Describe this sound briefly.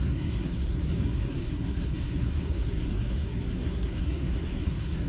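Steady low rumble inside the cabin of a Boeing 787-9 as it taxis with its jet engines near idle.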